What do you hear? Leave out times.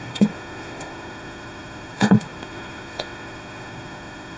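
Computer mouse clicks in near silence.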